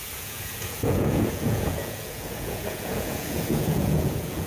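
A close clap of thunder breaks about a second in and rolls on as a deep rumble, swelling again near the end, over steady rain.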